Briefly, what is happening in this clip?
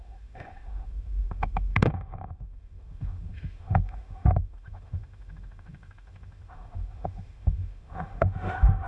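Water sloshing, bubbling and splashing against an underwater camera housing as a spearfisher swims up to the surface, in irregular muffled bursts over a low rumble.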